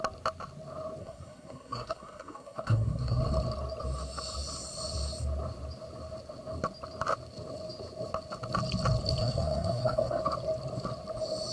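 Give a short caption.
Scuba regulator breathing underwater.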